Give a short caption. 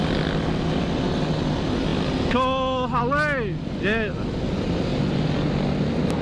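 Motorcycle engines running at cruising speed within a large group ride, with wind rush on the helmet microphone. A few short rising-and-falling sounds stand out.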